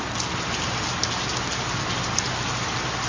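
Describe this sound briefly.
Steady rain falling, with many individual raindrops ticking sharply close by, over a faint low steady hum.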